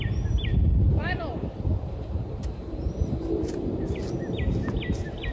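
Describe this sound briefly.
A tennis ball being hit back and forth on an outdoor court.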